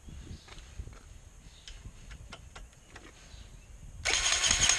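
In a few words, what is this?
grease gun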